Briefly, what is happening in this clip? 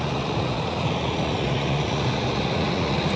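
Handheld gas blowtorch burning with a steady, loud rush of flame as it is held to firewood to light it.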